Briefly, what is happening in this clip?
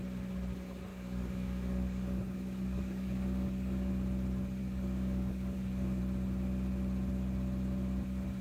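Engine of a motorized wooden river boat running under way.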